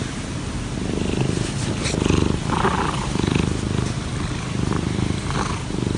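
Domestic cat purring close up, a low, soft, pulsing purr that swells and eases about once a second.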